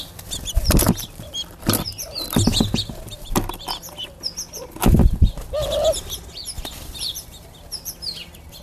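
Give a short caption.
Doves flapping their wings as they land on and take off from a hanging seed feeder, with several loud thumps from wingbeats and landings.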